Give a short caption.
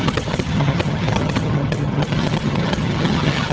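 Fireworks display: aerial shells bursting in quick succession with crackle, a dense, unbroken run of sharp bangs.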